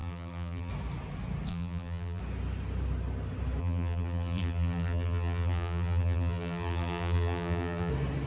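A low, steady rumble like a motor vehicle's engine, growing somewhat louder through the middle and easing near the end, with a few faint clicks over it.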